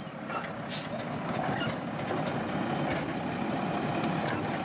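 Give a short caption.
Mack automated side-loader garbage truck's engine running steadily while its hydraulic arm grabs and tips wheeled trash carts.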